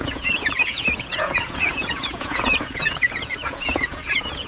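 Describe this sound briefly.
A brood of young guinea fowl keets chirping constantly, many short overlapping calls at once: a noisy flock.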